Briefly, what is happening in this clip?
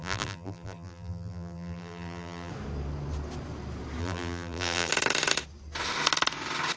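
Hammer tapping on a Yamaha TZM 150 crankcase to knock the case halves loose from their dowel pins while it sits in a crankcase puller.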